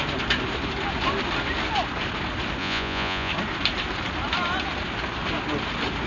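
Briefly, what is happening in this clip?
Open-air football pitch ambience: a steady hiss with faint distant shouts of players and coaches.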